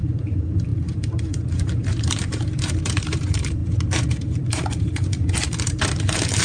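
Thick plastic bag crinkling and crackling as it is cut open with scissors and pulled apart by hand, with irregular small snips and rustles; one sharper click near the end.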